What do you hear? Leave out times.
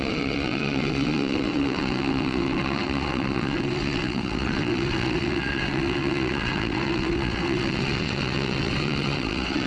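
Race car engine at racing speed, heard from the in-car camera.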